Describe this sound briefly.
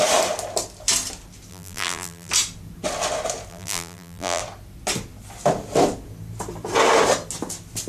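Beagles at feeding time sniffing and snuffling in a run of short, noisy bursts.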